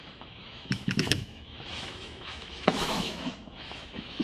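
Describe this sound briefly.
Phillips screws being backed out of a sheet-metal CCTV power supply box with a screwdriver, giving a run of small irregular clicks.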